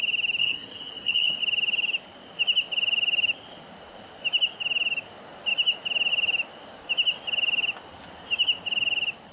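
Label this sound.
cricket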